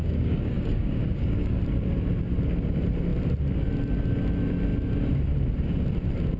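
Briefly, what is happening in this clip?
Dodge Challenger SRT8's V8 engine heard from inside the cabin at speed, with road and wind roar.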